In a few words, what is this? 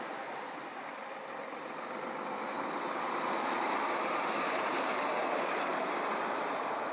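road traffic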